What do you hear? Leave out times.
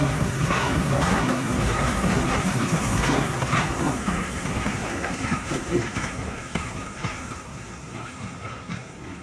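A steam-hauled train of teak-bodied coaches rolling past behind a GWR 2800 class 2-8-0 locomotive, its wheels clicking over the rail joints over a steady rumble with steam from the engine.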